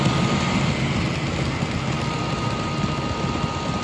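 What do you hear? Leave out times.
N-scale model freight train running on sectional track.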